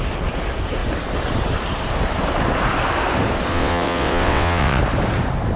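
Ocean surf breaking and washing up the beach, one wave swelling to its loudest about halfway through and easing off near the end, with wind rumbling on the microphone.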